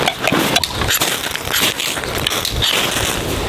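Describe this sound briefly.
Irregular sharp crackles and clicks throughout, from camp gear being handled and a small fire of split sticks being lit.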